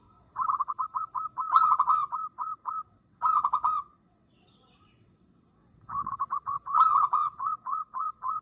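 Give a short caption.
Zebra dove (perkutut) cooing.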